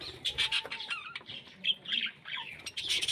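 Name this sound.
parrot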